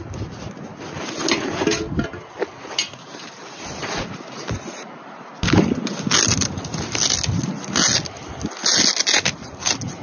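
Rustling and crinkling of canvas and cloth pouches being handled and unfolded, with a few light knocks and clicks of small gear being set down on the rock.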